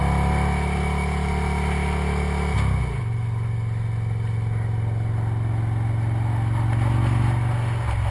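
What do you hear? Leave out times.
Victory motorcycle V-twin engine under way.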